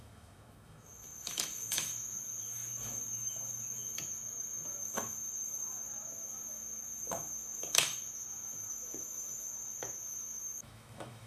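Light clicks and knocks of S500 quadcopter frame parts being handled and fitted together, the loudest a sharp knock about seven and a half seconds in. Behind them, a steady high-pitched tone starts about a second in and cuts off abruptly near the end.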